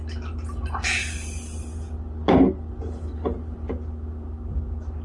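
Coravin Model Three wine dispenser pouring white wine into a glass: a faint trickle, then a short hiss of gas a little over half a second in. A sharp knock near the middle as the bottle is set upright, then a few light clicks from the device.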